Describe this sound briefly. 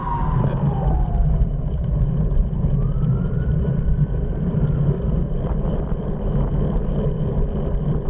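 Emergency vehicle siren wailing.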